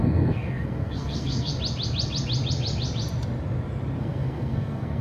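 A songbird singing a quick run of about a dozen high, falling notes lasting a little over two seconds, over a steady low background rumble.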